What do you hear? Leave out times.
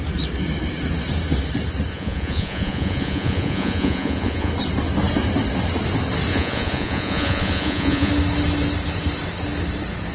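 NJ Transit Comet passenger coaches pulling out and rolling past close by, wheels rumbling and clacking over the rails.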